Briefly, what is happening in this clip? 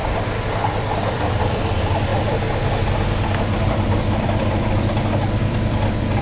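Steady low electric hum of the tub's water-filter pump, even and unchanging throughout.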